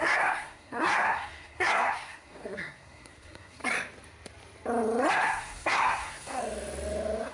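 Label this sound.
dog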